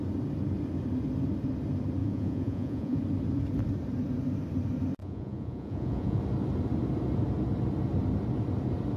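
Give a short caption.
Steady road and engine noise inside a moving car's cabin.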